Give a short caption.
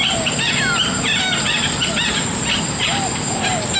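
Outdoor insect and bird chorus: a steady high-pitched insect drone.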